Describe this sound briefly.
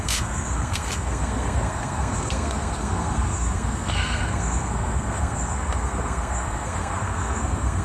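Outdoor background: a steady low rumble, like wind on the microphone, under a thin, steady high insect drone.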